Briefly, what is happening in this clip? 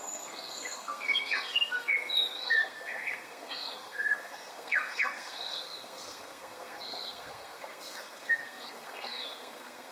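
Birdsong: several birds calling in short chirps and whistles over a faint steady background hiss.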